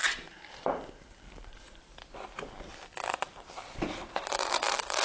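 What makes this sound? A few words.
paper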